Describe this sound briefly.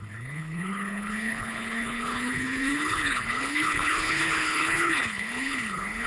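Turbocharged snowmobile engine revving up and down over and over as the sled rides, over a steady hiss.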